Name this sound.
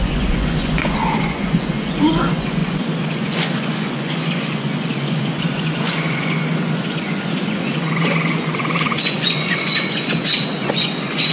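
birds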